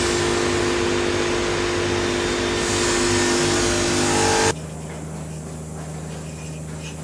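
A steady small-motor whine over a hiss, with plastic film crinkling under the hands. About four and a half seconds in, the sound cuts off abruptly to a quieter low hum with a few faint ticks.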